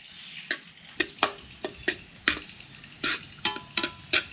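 A metal spoon scrapes and clacks against a wok about ten times as egg-coated rice is stir-fried, over a steady sizzle. The rice is being fried until the grains turn dry.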